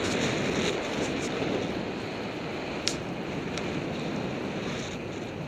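Airflow rushing over the microphone of a camera on a hang glider in flight, a steady rush with a couple of short clicks.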